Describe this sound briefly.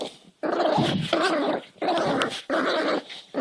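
Cairn terrier puppy play-growling during a hand-wrestling game: a run of about eight short, wavering growls with brief gaps between them.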